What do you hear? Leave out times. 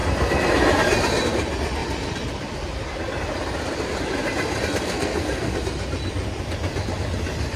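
Freight cars of a mixed manifest train rolling past at close range.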